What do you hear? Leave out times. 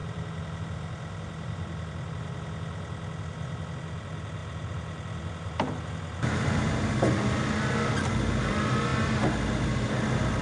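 Kobelco SK85 MSR excavator's diesel engine idling steadily.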